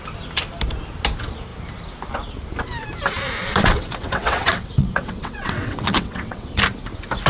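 House front door and glass storm door being opened and shut: a run of latch and handle clicks and knocks, the loudest about three and a half seconds in and another near the end.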